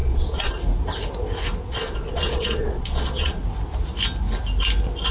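Light, irregular metallic clicks and clinks as a steel Summit Racing universal engine lift plate is shifted into place over the intake manifold studs, washers and nuts of a Ford Y-block V8, with the sharpest click right at the start.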